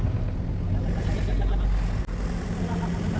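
Loaded lorry's diesel engine and road noise heard from inside the cab while cruising on a highway: a steady low rumble, with a brief dropout about two seconds in.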